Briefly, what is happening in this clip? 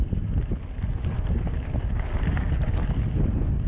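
Wind buffeting the microphone over the continuous rumble and crunch of mountain bike tyres rolling fast on a gravel singletrack, with the rider's breathing picked up close by a mouth-held camera.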